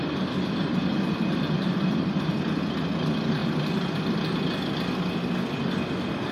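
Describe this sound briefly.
Kominato Railway KiHa 200 diesel railcar's engine idling steadily while the car stands, heard as a low, even drone inside the passenger cabin.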